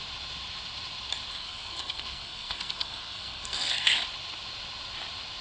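Hand trowel digging and scraping in soil, with a few small clicks and one louder scrape about four seconds in.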